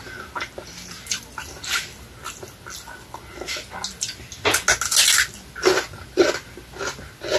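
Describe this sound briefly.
A person chewing and crunching raw vegetables close to the microphone.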